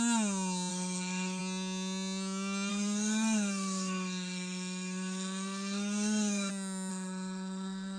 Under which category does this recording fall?
Sound effects > Vehicles